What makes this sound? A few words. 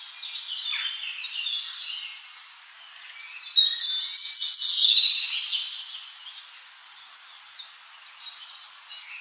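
songbirds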